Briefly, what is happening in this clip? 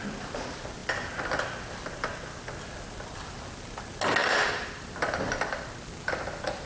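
Clamshell bearing puller being tightened with a long-handled wrench on a Rotax 503 crankshaft bearing: scattered metallic clicks and ticks from the tool.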